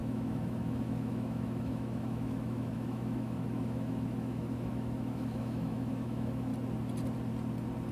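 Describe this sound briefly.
Steady low hum that holds unchanged throughout, with a few faint ticks now and then.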